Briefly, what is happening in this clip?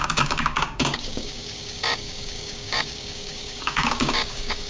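Typing on a computer keyboard.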